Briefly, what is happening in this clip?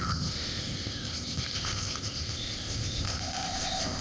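Steady high-pitched drone of night insects over a low background rumble.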